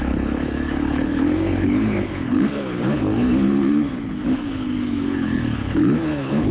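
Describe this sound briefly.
2019 Kawasaki KX450F four-stroke single-cylinder engine being ridden hard.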